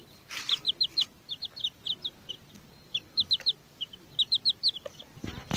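Young chicks peeping: short high peeps, each dropping in pitch, in quick runs of two to four. A brief burst of rustling noise just before the end.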